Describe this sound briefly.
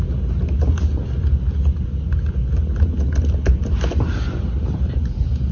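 Light, quiet taps of fingers pressing keys on an Acer Nitro 5 laptop keyboard, scattered and irregular, soft presses with no clicks.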